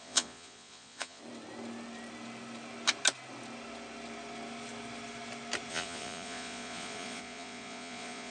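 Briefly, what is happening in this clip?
ТВ16 lathe running with a steady hum and whine while a knurling wheel rolls a pattern into a small steel screw blank.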